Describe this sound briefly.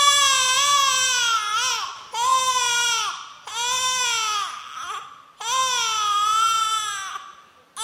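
Performance soundtrack.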